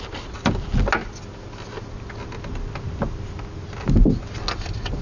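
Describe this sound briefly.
Hands handling a solar panel's aluminium frame and mounting bracket as the bracket is pressed onto VHB tape on a trailer roof. A few short rubs, scrapes and squeaks.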